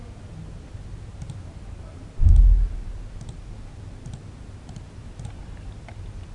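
Computer mouse clicking, a series of light, sharp clicks roughly once a second. One dull thump about two and a half seconds in is the loudest sound.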